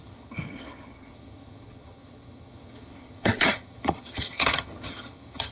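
Paper cards being handled on a cutting mat: quiet for the first few seconds, then one loud sharp slap and rustle of card stock about three and a half seconds in, followed by a few lighter taps and rustles.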